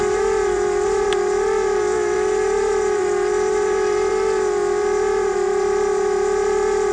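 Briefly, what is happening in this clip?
Diatone 250 quadcopter's brushless motors and propellers hovering in GPS hold, heard through its onboard camera: a steady hum whose pitch wavers slightly.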